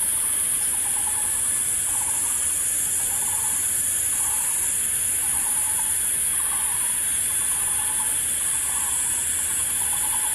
華龍巷, 魚池鄉五城村 - Cicada and birds sounds
Cicada and birds sounds
Zoom H2n MS+XY
Puli Township, 華龍巷164號, 19 May